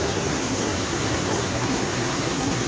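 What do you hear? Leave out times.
White water rushing steadily over a stepped cascade of rock slabs in a mountain river.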